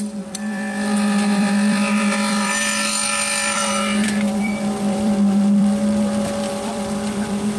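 Concrete mixer pump running steadily, a constant drone, while concrete is pumped through the delivery hose. From about a second in to about four and a half seconds, a higher whine rises over the drone, then drops away.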